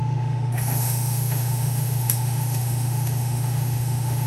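Chopped garlic starting to sizzle in hot olive oil about a second in, a fine crackling hiss with small pops, over a steady low hum.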